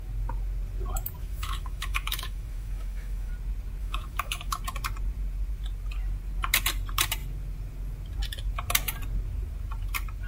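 Computer keyboard typing: several short bursts of keystrokes over a steady low hum.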